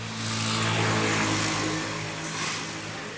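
A motor vehicle engine running close by, swelling louder about half a second in and then easing off.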